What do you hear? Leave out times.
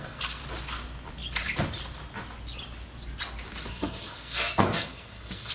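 Styrofoam boxes being handled and stacked on a truck's aluminium bed: a string of irregular knocks, thuds and scrapes.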